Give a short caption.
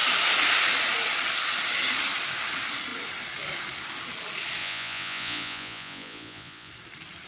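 Bánh xèo batter frying in hot oil in a pan.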